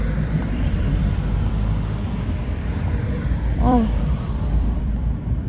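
A street cat's single short meow about three and a half seconds in, over a steady low background rumble.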